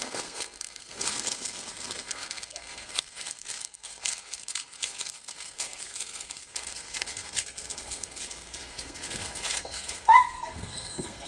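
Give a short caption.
Puppies playing on gravel: steady crunching and scuffling of stones under their paws.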